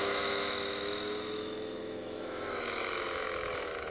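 Paramotor engine and propeller droning, the pitch sagging slowly and the sound fading as the craft moves away.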